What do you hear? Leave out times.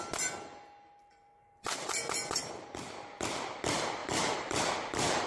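A Ruger Max-9 9 mm micro-compact pistol firing quick strings of shots at steel targets, the steel ringing on hits. About eight shots come first.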